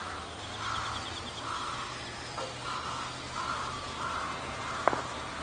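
A bird's harsh call repeated evenly, about once every three-quarters of a second, over a steady low background rumble, with one sharp click about five seconds in.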